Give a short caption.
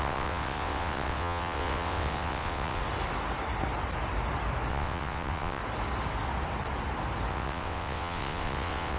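Steady road traffic noise from a busy highway: a continuous rushing hiss of passing vehicles with a deep rumble underneath.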